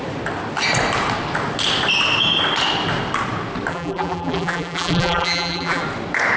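Table tennis rally: a celluloid ball struck back and forth by paddles and bouncing on the table, a string of sharp pings and clicks, with a heavier thump about five seconds in.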